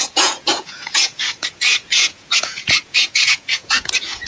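Short, sharp hissing exhalations from a martial artist performing kung fu strikes and kicks, in quick succession at about three a second.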